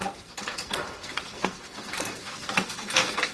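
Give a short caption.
Hand-cranked mobile compact library shelving being wound along its floor tracks: the handle's gearing and the rolling carriages make a steady run of irregular clicks and rattles.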